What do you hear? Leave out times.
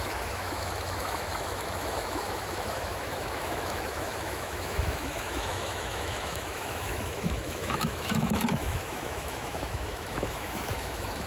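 Shallow creek running over rocks in a steady rush.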